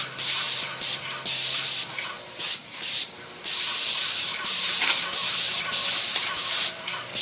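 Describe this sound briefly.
Paint sprayer spraying exterior brick.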